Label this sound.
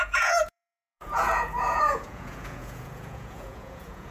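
rooster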